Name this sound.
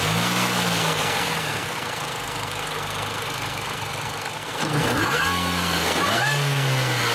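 car engine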